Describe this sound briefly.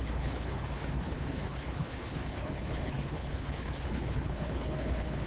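Diesel railcar engines running with a steady low hum as a HOT7000 railcar moves slowly through the depot. A few faint clicks are heard now and then.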